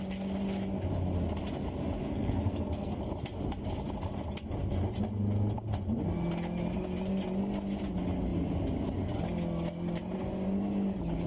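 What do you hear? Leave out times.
Volvo 240 Group H rally car's engine heard from inside the cabin at full stage pace, its pitch climbing and dropping back again and again as it is driven hard through the gears. Gravel rattles against the underside throughout.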